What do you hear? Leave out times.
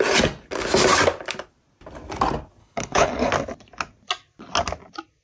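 Toy packaging being handled and opened by hand.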